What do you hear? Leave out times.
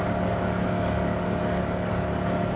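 Bucket truck's engine running steadily at a constant speed, powering the raised aerial boom.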